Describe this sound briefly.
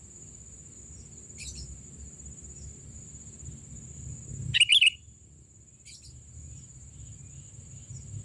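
Sooty-headed bulbul calls: loud, sharp chirps in short scattered bursts.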